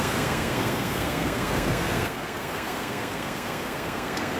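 Ocean surf washing against the rocks, with wind on the microphone; the wash drops to a quieter level about two seconds in.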